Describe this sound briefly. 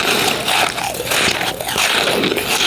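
Powdery, refrozen ice cubes being chewed close to the microphone.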